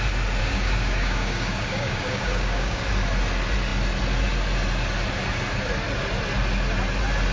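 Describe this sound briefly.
Engine of a ProCharger-supercharged 1967 Pontiac LeMans idling steadily.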